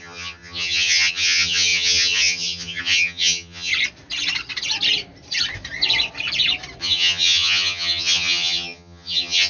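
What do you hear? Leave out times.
Several budgerigars chattering and warbling, a dense run of quick chirps and clicks that thins briefly a few times.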